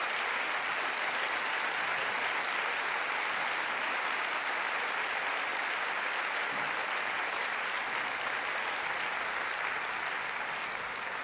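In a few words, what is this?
applause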